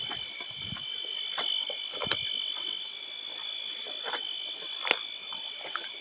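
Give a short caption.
Night insects trilling steadily in several high pitches at once, faint, with scattered soft crunches and clicks of footsteps on a dirt path through dry vegetation.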